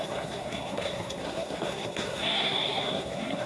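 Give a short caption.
Pot of black-eyed peas boiling steadily on the stove, a continuous bubbling hiss. Light clicks of a ladle against the pot come now and then.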